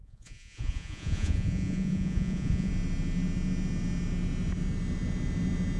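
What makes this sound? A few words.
car engine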